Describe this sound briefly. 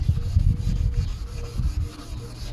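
A gloved hand rubbing a Subaru Impreza's plastic headlight lens in repeated strokes, restoring a hazy, heat-damaged lens. An uneven low rumble runs underneath.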